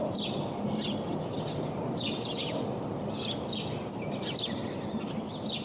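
Small birds chirping outdoors, short high calls repeating every half second or so, over a steady low background noise.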